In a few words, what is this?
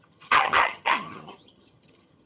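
dog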